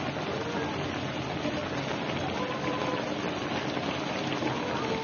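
Coconut milk boiling in a wok around pieces of tulingan fish, a steady bubbling and simmering.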